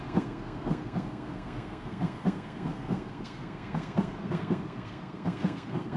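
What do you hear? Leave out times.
Paris Métro MF77 steel-wheeled train moving past the platform: a steady rolling rumble with rhythmic knocks from the wheels passing over rail joints.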